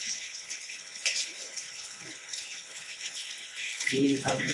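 Steady hiss of rain, with a few light clicks. A man's voice comes in near the end.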